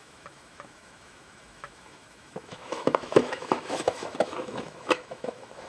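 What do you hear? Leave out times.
Hands opening a cardboard gift box and sliding a ceramic mug out of it: cardboard flaps rustling and scraping, with many sharp taps and clicks.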